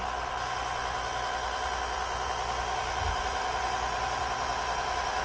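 Small 12-volt electric oil extractor pump running steadily: a constant motor whine over a low hum as it sucks the remaining engine oil out of the oil filter housing.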